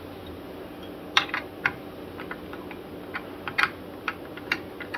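Long Phillips screwdriver turning the mounting screws of a Noctua NH-U12S CPU cooler down onto its bracket: faint, irregular small metal clicks and ticks.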